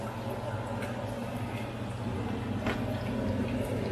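Chicken wings frying in hot oil, a steady sizzle, over a steady low hum.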